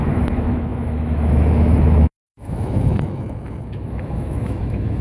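City road traffic beside a sidewalk: a vehicle's engine hum grows louder as it passes close by, then the sound drops out abruptly for a split second about two seconds in, and quieter, steady traffic noise follows.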